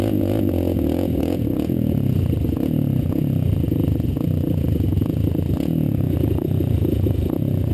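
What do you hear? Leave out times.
Kawasaki KLX150's single-cylinder four-stroke engine running under load, rising and falling with the throttle. Frequent rattles and knocks come from the bike over rough dirt trail.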